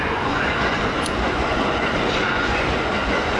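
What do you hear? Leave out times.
JR 205-series 5000-subseries Musashino Line electric train running past, its wheels clattering over the rail joints and points.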